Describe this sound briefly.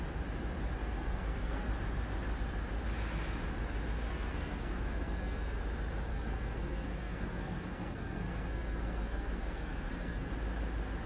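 Tugboat's diesel engines running steadily, heard inside the wheelhouse: a deep, even rumble with a faint steady whine above it.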